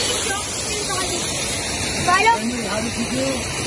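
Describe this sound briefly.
Steady rushing noise of a waterfall, with faint voices over it.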